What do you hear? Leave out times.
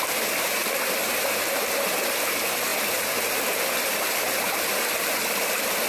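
Shallow creek water rushing and splashing over flat bedrock ledges and small cascades, a steady watery rush.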